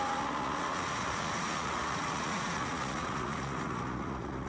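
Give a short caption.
IndyCar's twin-turbocharged V6 at racing speed heard from the cockpit, with a steady rush of wind noise.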